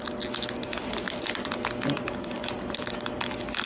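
Light, irregular clicks and taps of small plastic pieces being handled, several a second, over a faint steady hum.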